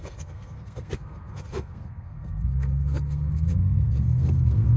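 Cardboard box being handled and opened, with scattered light clicks and scrapes. About halfway through, a road vehicle's engine builds in, rising in pitch as it accelerates, and becomes the loudest sound.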